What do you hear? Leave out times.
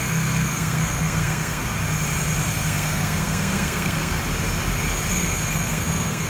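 Steady low rumble with hiss and a faint hum, unchanging, with no distinct knocks or clicks.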